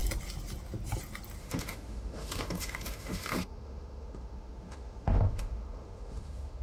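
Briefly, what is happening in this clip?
Packaging being torn open and crinkled by hand during kitchen prep, in two stretches of rustling.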